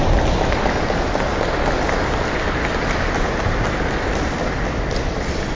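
Audience applauding in a large hall, an even patter of clapping at moderate level.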